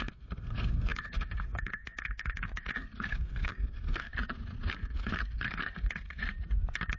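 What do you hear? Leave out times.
Mountain bike and its handlebar-mounted camera rattling and clattering as the bike bounces over a rutted, muddy dirt track, with wind rumbling on the microphone and a high squeak coming and going.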